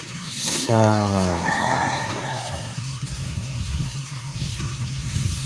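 A rooster crows once, about a second in, over the steady trickle of rainwater running across a paved lane.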